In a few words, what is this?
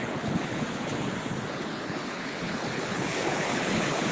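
surf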